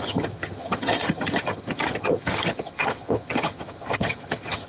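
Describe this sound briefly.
A steady high-pitched insect drone runs under many irregular sharp clicks and knocks.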